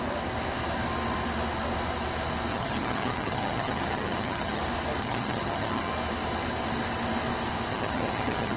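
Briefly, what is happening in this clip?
Crickets trilling steadily at a high pitch, a continuous insect chorus over faint background hiss.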